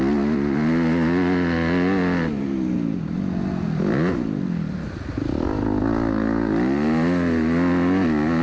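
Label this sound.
dirt bike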